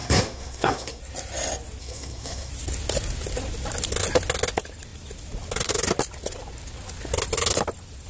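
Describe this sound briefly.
Hammer tapping nails into the plywood panels of a small speaker box.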